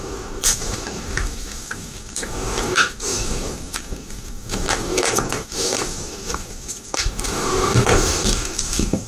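Handling noise: scattered light clicks and taps with crinkling rustle in between, and a sharper click about seven and a half seconds in.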